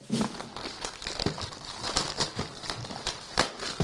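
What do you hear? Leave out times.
Pokémon card booster-box packaging and foil booster-pack wrappers crinkling and tearing as they are ripped open by hand, a fast, irregular run of crackles and tears with a couple of short pauses.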